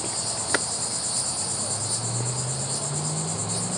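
Steady high-pitched chorus of insects, pulsing evenly. Underneath, a faint low engine drone rises slowly in pitch from about one and a half seconds in.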